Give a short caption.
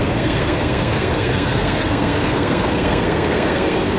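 Empty freight gondola cars of a unit train rolling past close by: a steady, loud rumble of steel wheels on rail.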